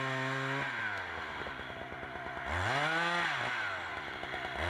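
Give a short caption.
Two-stroke chainsaw cutting timber.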